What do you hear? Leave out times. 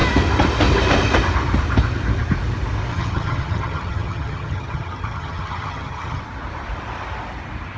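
Steam locomotive 2705 passing close by with a train of wooden-bodied carriages.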